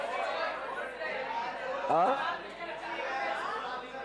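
A class of students calling out answers at once: a hubbub of many overlapping voices. One man's louder voice says a short "haa" about two seconds in.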